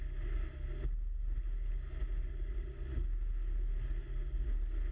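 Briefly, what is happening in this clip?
Steady heavy wind rumble on the microphone mixed with the rush and slap of choppy water, from a boat moving across open water.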